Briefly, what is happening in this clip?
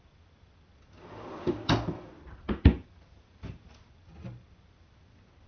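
Wooden drawers of a plywood router-table cabinet sliding open and shut on metal drawer runners several times, each run ending in sharp knocks as the drawer stops or closes.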